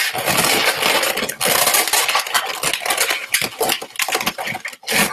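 Latex 260 twisting balloons squeaking and rubbing against each other and against the hands as the tip of one is fed through a pinch twist. A dense, crackly run of squeaks and rubbing that goes on almost without a break.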